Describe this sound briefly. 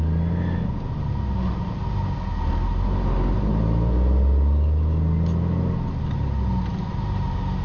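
Cummins ISM diesel of a 2000 Freightliner FLD 112 semi, heard from inside the cab, accelerating through the gears. The engine note climbs and drops back with each of about six upshifts of the manual transmission. A steady thin high tone runs over it.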